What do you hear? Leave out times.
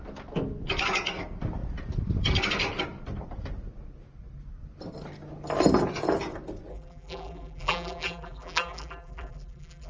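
Steel tie-down chain and a ratchet load binder being worked to cinch the load down: a run of ratcheting clicks and chain links clanking.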